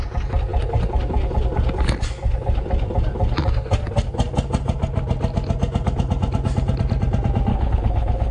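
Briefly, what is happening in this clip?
Vintage tractor engines running.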